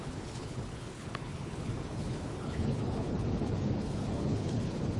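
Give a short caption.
Rolling thunder.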